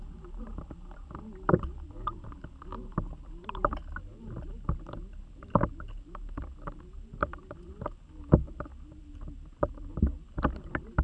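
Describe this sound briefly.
Underwater sound from a submerged camera rig being moved through the water: a low rumble of moving water.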